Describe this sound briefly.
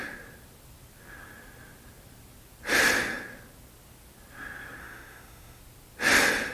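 A man breathing deeply and slowly in a steady rhythm.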